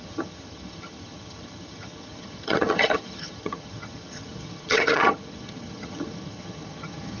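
Paper rustling and crinkling in two short bursts, about two and a half seconds in and again about five seconds in, as fingers twist a small strip of paper, with faint handling clicks between.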